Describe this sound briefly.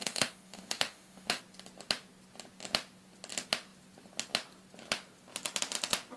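Jacob's ladder traveling arc driven by a ZVS high-voltage driver.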